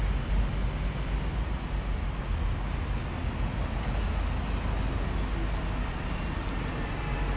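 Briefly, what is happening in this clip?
City road traffic: motor vehicles passing on the street, a steady low rumble of engines and tyres.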